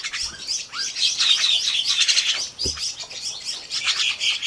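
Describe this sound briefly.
A flock of Javan mynas calling together in a busy mix of chirps and harsh squawks, with occasional low thumps among them.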